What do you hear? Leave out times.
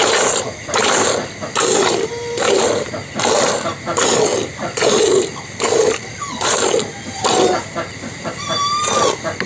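Hand-milking a buffalo.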